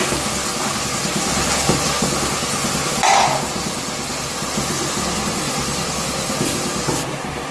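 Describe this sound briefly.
Chopped tomatoes sizzling in hot oil in an aluminium pressure cooker while a steel ladle stirs them, scraping and knocking against the pot in quick clicks.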